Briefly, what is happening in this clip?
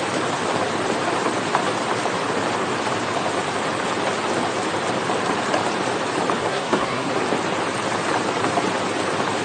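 Steady rain falling: an even hiss with the odd louder drop standing out.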